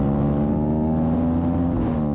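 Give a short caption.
125cc pit bike's single-cylinder engine, fitted with a Nibbi carburettor, pulling hard under full throttle.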